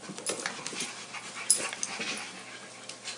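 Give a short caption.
Yorkshire terriers playing and panting, with short dog noises and irregular scuffles and knocks as they jump about on the carpet.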